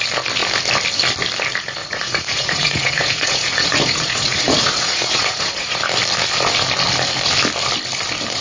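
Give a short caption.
Slit green chillies frying in hot oil with whole spices in a stainless steel pressure pan: a steady sizzle with many small pops, as the pan is stirred.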